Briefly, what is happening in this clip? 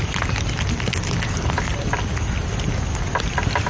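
Several cats eating cooked rice from a metal tray: irregular small chewing and lapping clicks.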